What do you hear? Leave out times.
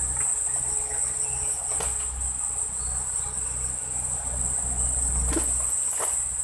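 Steady high-pitched insect drone, with several sharp clicks or snaps scattered through it.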